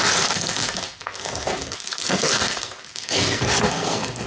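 Plastic food packaging and shopping bags crinkling and rustling as groceries are handled, in several irregular bursts.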